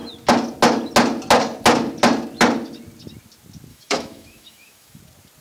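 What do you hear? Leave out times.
Hammer blows on a YUMZ-6 tractor's steel body panel, straightening the metal.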